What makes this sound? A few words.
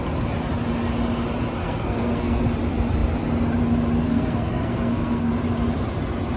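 ambient noise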